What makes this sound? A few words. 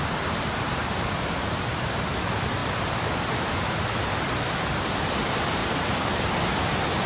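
wind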